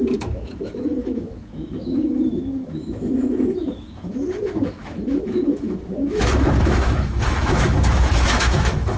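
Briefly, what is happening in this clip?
Racing pigeon courtship cooing, with repeated low coos throughout.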